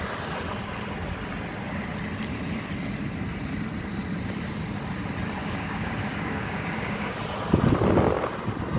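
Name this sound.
car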